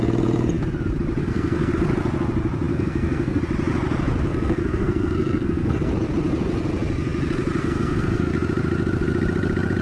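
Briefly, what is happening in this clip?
Honda Shadow 750 ACE's V-twin engine running as the motorcycle is ridden, heard from the rider's seat.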